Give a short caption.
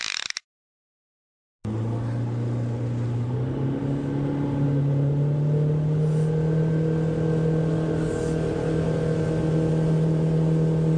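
Boat engine running under way.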